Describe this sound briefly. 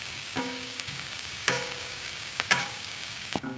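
Shallots and green chillies sizzling in oil on a flat iron tawa griddle.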